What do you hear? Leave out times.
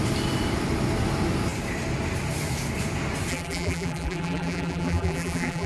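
Sock boarding and steaming machine running: a steady mechanical hum with a low droning tone, faint scattered clicks and short hisses.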